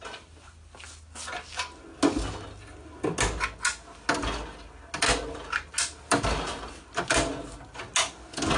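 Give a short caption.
US General steel tool cart being handled: a long run of sharp metal knocks, clacks and clunks, with drawers sliding open and shut.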